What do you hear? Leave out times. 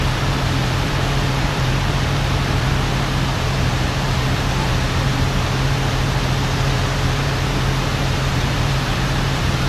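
Steady machinery drone: an unchanging low hum under an even rushing hiss, with no breaks or changes.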